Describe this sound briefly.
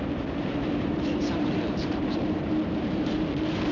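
Underground train running past the platform: a steady loud rumble with a whine that slowly rises in pitch, and faint clicks over it.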